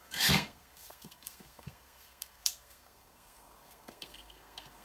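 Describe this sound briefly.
Cordless drill driving screws into wooden battens, run in short bursts of the trigger, with several groups of bursts and pauses between screws.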